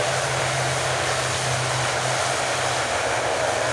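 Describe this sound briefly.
ATR 72-500's twin Pratt & Whitney PW127 turboprop engines and propellers, loud as the aircraft comes in to land and rolls past on the runway.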